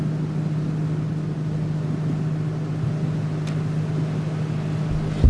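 A steady low hum over an even background hiss, with a faint click about three seconds in.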